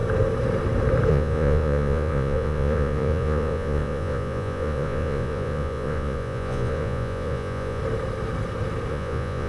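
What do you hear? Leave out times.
Steady engine and road noise from inside a moving vehicle at cruising speed, with a constant hum and no marked changes.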